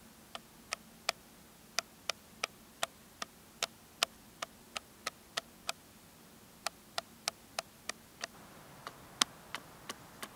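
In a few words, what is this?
hatchet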